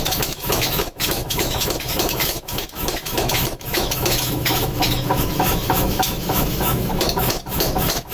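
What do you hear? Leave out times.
Power hammer striking a steel cleaver blade forged from a truck leaf spring, in a rapid, continuous run of blows, with the machine's low running hum underneath.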